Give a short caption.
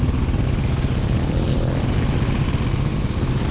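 Off-road motorcycle engines running, heard from the rider's helmet.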